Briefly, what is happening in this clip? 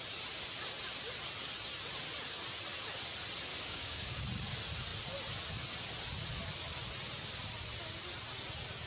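Steady outdoor hiss.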